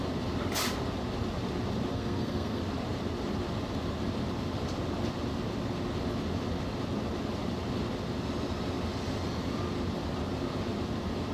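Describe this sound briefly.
A passenger train running into a station, heard from inside the car: a steady rumble of wheels on rail with a steady hum, as the train slows almost to a stop.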